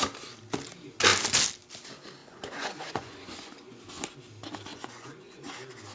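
Cardboard trading-card box being handled and opened: short scraping and rustling sounds, the loudest a longer scrape about a second in, then quieter handling.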